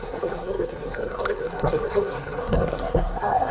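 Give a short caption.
Muffled underwater pool sound: a steady low hum under soft swishing and bubbling from a swimmer's underwater arm strokes, with a few small clicks.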